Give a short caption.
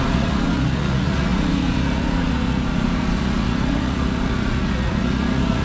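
Side-by-side UTV engine running steadily at low trail speed, its pitch drifting slightly up and down with small throttle changes.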